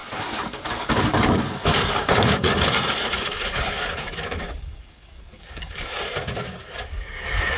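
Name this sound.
sled on snow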